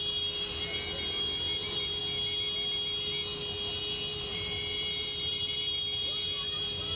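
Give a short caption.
A procession of many motorcycles rides past with engines running. Long, high, steady blasts of horns or whistles sound on and off over the engine rumble, with voices shouting and rising and falling.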